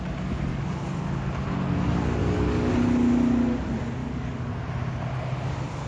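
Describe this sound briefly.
Classic cars driving past one after another at parade pace, each engine rising as it nears and fading as it goes.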